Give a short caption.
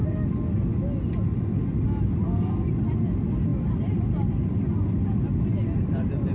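Cabin noise of a jet airliner descending on approach, heard from a window seat: the engines and rushing air make a loud, steady low hum at an even level. Faint passenger voices talk underneath.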